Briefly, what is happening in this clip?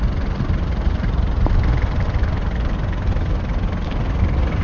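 Wind buffeting the microphone: a steady low rumble that flickers constantly, over outdoor harbourside ambience.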